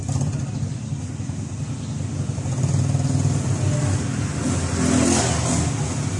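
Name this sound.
vehicle engine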